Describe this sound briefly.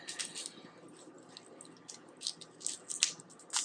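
Soft-shelled boiled crawfish being pulled apart and eaten close to the microphone: a scattering of short, wet squishes and smacks. There is no shell cracking, because these young crawfish have very soft shells.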